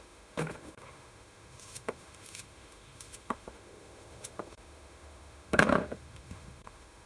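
A kitchen knife trimming bilimbi fruits held in the hand, a few sharp clicks as the blade cuts through. About five and a half seconds in, the cut fruits drop into a plastic bowl with a louder clatter.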